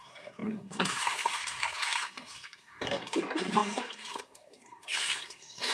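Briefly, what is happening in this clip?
Water sloshing and splashing as cut fish pieces are washed by hand in a vessel of water, in about six irregular bursts with short pauses between.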